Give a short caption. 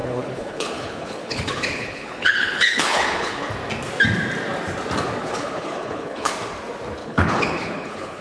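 A long badminton rally.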